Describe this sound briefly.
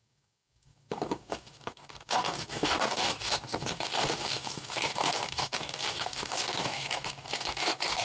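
A cardboard toy box and its clear plastic packaging being torn and crinkled open by hand, in irregular rips and rustles.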